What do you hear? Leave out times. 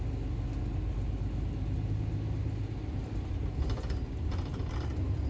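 Interior of a moving single-deck bus: the diesel engine and road rumble run steadily, swelling in loudness a few times as the bus pulls away and accelerates, with a few short rattles and clicks from the cabin.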